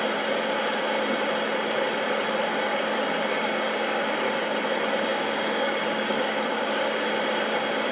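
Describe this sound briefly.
Air Tractor agricultural plane's Pratt & Whitney PT6A turboprop idling on the ground with the propeller turning: a steady whine and hum that holds the same pitch throughout.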